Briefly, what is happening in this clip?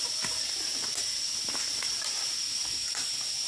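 Insects, likely crickets, trilling steadily on one high note, with about seven scattered sharp clicks.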